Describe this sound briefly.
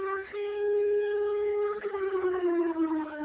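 Motor-driven siren sounding to mark iftar.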